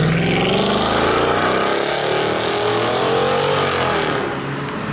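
Mercedes-Benz W220 S-Class AMG sedan accelerating hard away, its engine note rising steadily in pitch for about four seconds, then easing off and fading.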